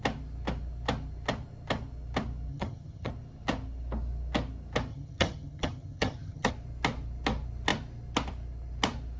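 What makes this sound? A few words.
kicks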